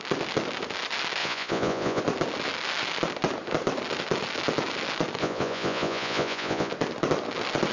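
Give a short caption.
Fireworks finale barrage.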